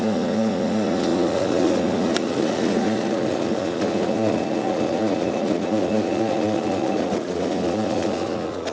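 Stihl battery lawnmower's electric motor and blade running with a steady whine as it cuts through long, tufty grass, the pitch sagging briefly under load about three-quarters of the way through. Near the end the motor is switched off and spins down, the whine falling in pitch and fading.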